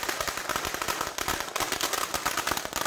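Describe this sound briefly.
A long string of firecrackers going off in rapid, continuous pops.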